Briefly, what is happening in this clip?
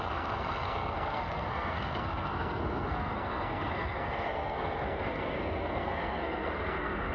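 F-15 fighter jet taking off, its twin jet engines loud and steady.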